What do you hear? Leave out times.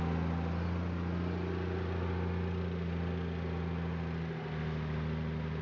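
Mercedes Unimog U1700L's six-cylinder diesel engine running at a steady speed.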